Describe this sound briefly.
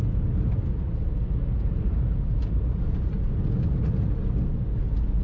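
Car heard from inside the cabin.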